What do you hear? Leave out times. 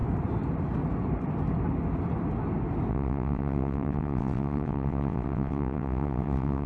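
Steady cabin noise of an Airbus A320neo in cruise, heard at a window seat beside the engine.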